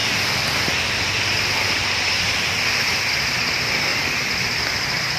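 Steady outdoor chorus of insects, a constant high buzzing hum in two pitch bands, over a faint low rumble.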